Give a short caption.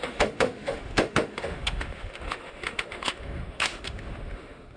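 AR-15 rifle fired at close range, dozens of sharp shots in quick pairs and short strings.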